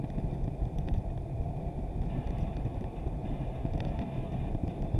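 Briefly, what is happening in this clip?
Off-road vehicle driving along a trail: a steady low engine and ground rumble.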